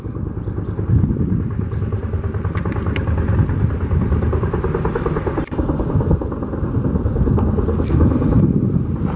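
Kaman K-MAX helicopter with intermeshing twin rotors flying overhead on a long line, a steady rapid rotor chop over its engine.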